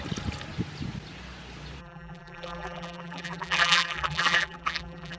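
Water poured from a plastic jug over sea snails in a metal pot, trickling steadily. About three and a half seconds in, a hand mixes the snails and the shells clatter loudly for about a second.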